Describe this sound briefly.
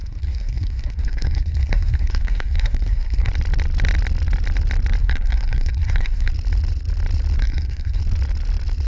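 Wind buffeting the microphone of a camera on a moving bicycle, with the rattle of tyres and bike over a loose gravel track.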